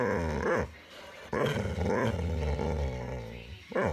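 Boxer dog grumbling and growl-whining in long, drawn-out vocalizations that waver up and down in pitch, in two bouts with a short break about a second in: a dog throwing a vocal tantrum.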